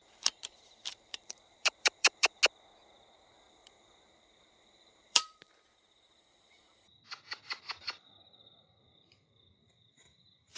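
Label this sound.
air rifle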